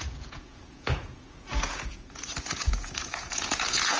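A sealed baseball card pack being handled: a few light taps, then its wrapper crinkling and tearing as it is opened, building up and loudest near the end.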